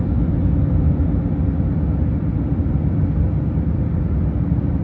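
Steady road and engine noise inside a moving car's cabin, with three quick high beeps right at the start.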